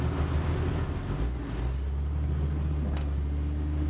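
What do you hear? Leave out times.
Jeep Cherokee engine running at crawling speed on a rocky trail, its pitch rising and falling as the throttle is worked.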